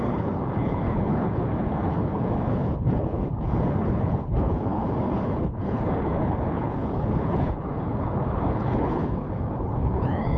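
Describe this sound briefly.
Heavy wind rush on the microphone of a paraglider in flight.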